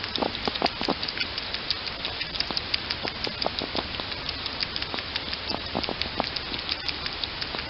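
A hedgehog making small irregular clicking mouth sounds in short clusters as it eats or drinks with its head down, close to a trail camera, over the camera's steady hiss.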